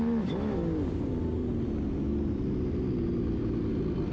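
Turbocharged three-cylinder Sea-Doo RXP-X jet ski engine running loud under throttle on the water. Its note dips sharply and recovers about half a second in, then holds a steady, lower pitch over the constant rush of spray.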